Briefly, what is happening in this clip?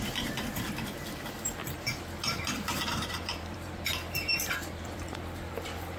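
Cutlery clinking and scraping against a dinner plate during a meal, in short scattered clicks and scrapes, over a steady low hum.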